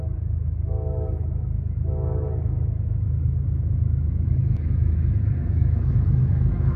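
Approaching freight train's diesel locomotives, a steady low engine rumble that grows slowly louder as they near. The locomotive horn sounds three times in the first few seconds: a blast ending just after the start, then two short blasts of about half a second, about a second and two seconds in.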